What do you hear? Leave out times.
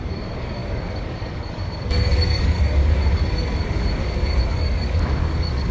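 Steady low rumble and background noise of a large, busy exhibition hall, with a faint steady high whine.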